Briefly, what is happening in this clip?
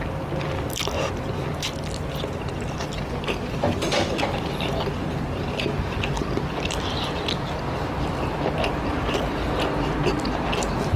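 Close-up sounds of a person chewing and biting rice and adobo chicken innards, with many small wet clicks and smacks.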